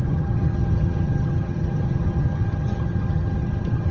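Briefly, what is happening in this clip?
Sado Kisen jetfoil under way, heard from inside the cabin.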